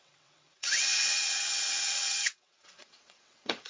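Electric drill running briefly: the motor spins up with a short rising whine, runs at a steady high pitch for under two seconds and cuts off suddenly. A single sharp click comes near the end.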